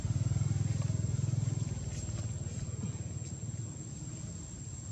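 Low, steady engine rumble, like a motor vehicle idling, loudest in the first couple of seconds and then easing off slightly, with a thin, steady high whine above it.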